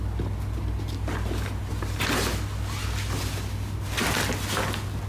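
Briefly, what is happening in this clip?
Kittens pouncing on a collapsed Elinchrom Portalite softbox.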